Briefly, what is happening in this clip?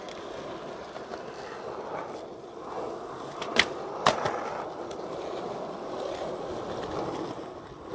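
Skateboard wheels rolling over asphalt, broken by several sharp clacks of the deck and tail striking the ground.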